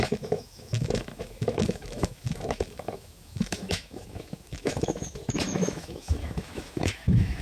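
Footsteps crunching and snapping through dry leaf litter, twigs and brambles, with rustling. The crackles come irregularly, several a second at the busiest.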